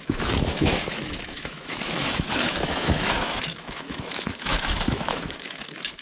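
Continuous crinkling and rustling of something being handled, with scattered small clicks and clinks.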